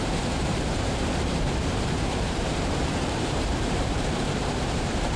Kolín, Czechia, dam and train
14 August 2017, 22:00